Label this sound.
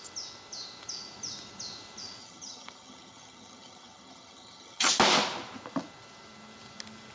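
slingshot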